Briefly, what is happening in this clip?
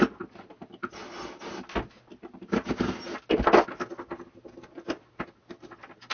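Small cordless screwdriver whirring in repeated short bursts as it backs out screws from a fan motor's housing. Metal parts clink between the bursts.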